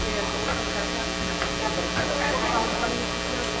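Steady electrical mains hum with a stack of even overtones, under faint background chatter of people talking.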